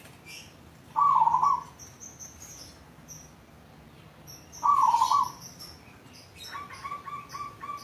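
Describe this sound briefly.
Zebra dove (perkutut) cooing.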